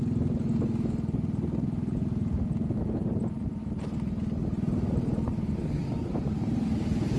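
Motorcycle engine running steadily under way, heard from the rider's own bike.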